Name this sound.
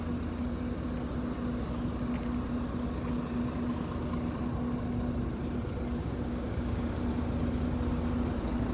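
bus engine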